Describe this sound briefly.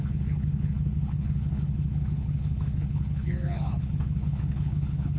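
Dodge Ram 1500 pickup's V8 engine running at steady revs with the truck stuck in a mud hole. Faint voices in the background.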